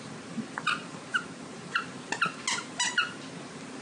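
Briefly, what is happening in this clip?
Squeaky plush dog toy squeaking as a dog presses on it.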